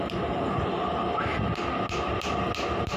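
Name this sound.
clicks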